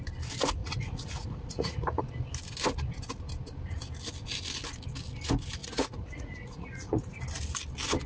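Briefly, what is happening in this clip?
Cleaver blade knocking on a wooden cutting board at irregular intervals as celery stalks are split lengthwise into strips.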